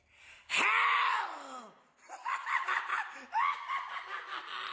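A man's voice laughing: a loud, drawn-out laugh that slides down in pitch about a second in, followed by a run of short bursts of laughter.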